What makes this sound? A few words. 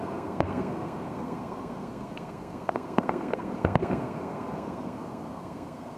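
fireworks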